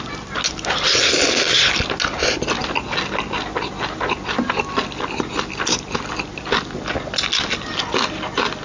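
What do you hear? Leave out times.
Close-miked eating sounds: a man chewing and smacking his lips, with small clicks and squelches as his fingers mix rice and curry on a plate.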